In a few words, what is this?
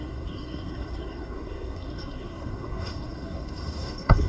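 bird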